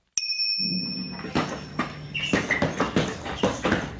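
Soundtrack of an old home-video recording: a click, then a steady high-pitched whine with a low hum that fades out after about two seconds, under a run of irregular sharp knocks and clicks.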